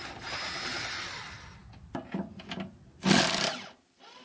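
A power tool spinning a socket on a long extension to back out an engine mounting bolt, running for about two seconds, then a few short bursts and a louder burst about three seconds in.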